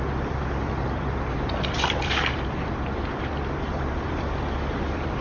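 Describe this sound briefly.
Steady rush of river water around a wading angler, under a low, even rumble.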